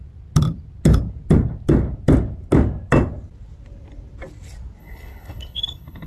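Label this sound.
hammer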